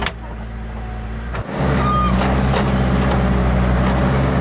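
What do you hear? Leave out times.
Case N Series backhoe loader's diesel engine running steadily as the backhoe digs.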